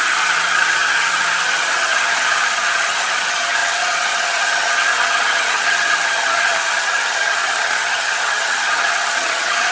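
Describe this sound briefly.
Graco TrueCoat Pro II handheld electric airless paint sprayer running while spraying, a loud steady buzz with hiss.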